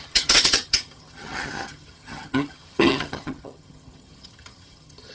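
Multimeter and its test leads being handled and set down on a wooden desk: a quick cluster of clicks and clatters about half a second in, then single knocks near the middle.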